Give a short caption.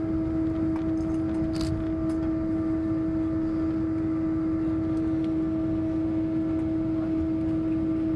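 Cabin noise of a Boeing 777-200 airliner decelerating on the runway after touchdown: a loud, steady low rumble from the wheels and engines.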